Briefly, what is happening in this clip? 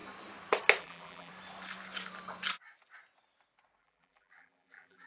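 Sharp clicks from handling a plastic BB container and its cap over a faint hum.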